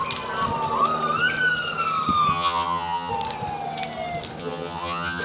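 Emergency vehicle siren wailing, rising quickly and falling away slowly, with new rises about half a second in and near the end. Scattered sharp crackles sound under it.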